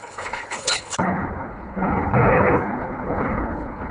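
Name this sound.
power hammer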